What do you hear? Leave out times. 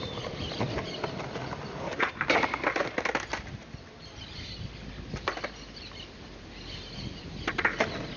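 Skateboard wheels rolling on rough concrete.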